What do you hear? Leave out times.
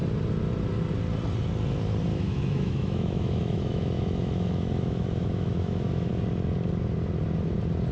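Motorcycle engine running under way, its note rising and falling several times as the throttle opens and closes.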